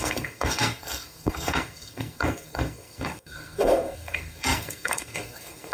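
A spoon clinking and scraping against a cut-glass dish in irregular short clicks, about two or three a second, while spreading a thick chocolate mixture over a layer of biscuits.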